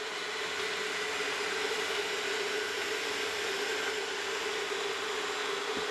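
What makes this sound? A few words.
lift motor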